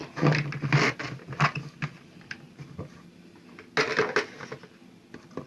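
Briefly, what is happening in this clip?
Green peppers being packed by hand into a large plastic pickling jar: irregular rustling, scraping and soft knocks as peppers are pushed down and the plastic bowl and jar are handled.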